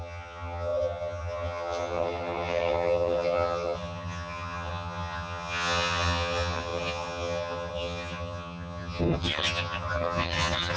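Swimming-pool water heard underwater through a submerged waterproof action camera: a steady muffled wash of moving water and bubbling. A single sharp knock comes about nine and a half seconds in, and a cluster of clicks and splashes near the end.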